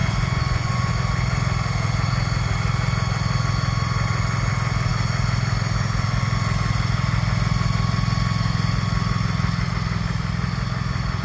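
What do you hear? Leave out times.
Small engine of a tracked shed mover running steadily under load while it pushes a large shed, with a steady whine over the engine note.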